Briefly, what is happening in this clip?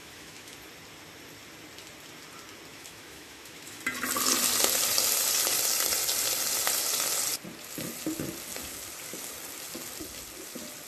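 Chopped spring onions frying in an aluminium pot on a gas burner.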